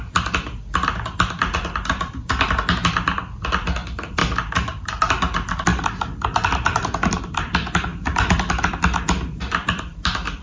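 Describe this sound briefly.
Fast, continuous typing on a mechanical keyboard: a dense, unbroken run of key clicks that starts a moment in.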